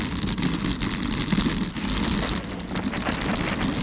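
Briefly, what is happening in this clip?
Mountain bike descending a loose gravel and stone trail at speed. The tyres give a steady rumble over the stones, with frequent rattles and knocks from the bike, and wind buffets the microphone.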